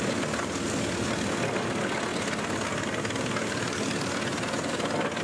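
Eschlböck Biber 70 wood chipper running steadily under load as it chips tree trunks fed in by its crane grapple, a dense, unbroken din of engine and chipping.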